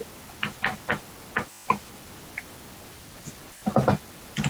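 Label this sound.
keyboard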